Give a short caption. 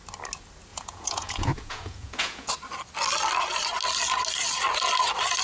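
A plastic mixing cup being handled as hydrochloric acid is poured over a rusty pin and swirled.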